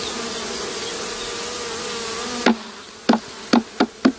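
Honeybees buzzing steadily over an opened hive, then about five sharp knocks in quick succession over the last two seconds.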